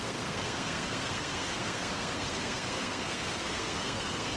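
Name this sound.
river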